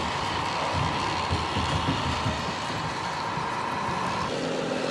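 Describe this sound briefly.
Radio-controlled scale model JCB Fastrac tractor towing a loaded low-loader trailer, with a steady high whine over an uneven low rumble.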